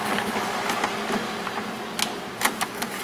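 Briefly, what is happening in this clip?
Plastic vapor barrier being peeled off a vehicle's inner door panel: the sheet crinkles and crackles in irregular bursts.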